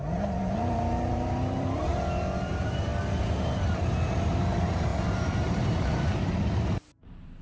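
Twin-turbo 397 V8 in a Dodge Charger at full throttle, heard from inside the cabin as the car pulls hard from about 70 to over 100 mph. The engine note climbs in pitch over the first two seconds, then holds high and steady, and cuts off suddenly about seven seconds in.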